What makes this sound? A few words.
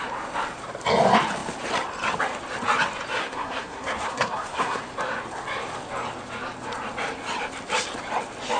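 dog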